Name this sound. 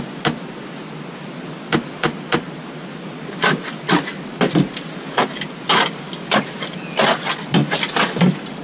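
soil tamping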